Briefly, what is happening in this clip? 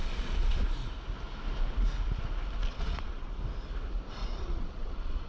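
Wind buffeting the microphone with a steady low rumble, over the wash of breaking whitewater and the intermittent splash of paddle strokes.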